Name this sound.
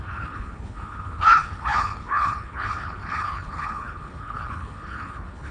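crow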